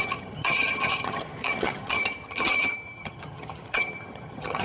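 Padlocked chain-link gate being rattled and pushed: its steel latch and padlock knock against the pipe post in about half a dozen sharp metallic clinks, each with a short ring.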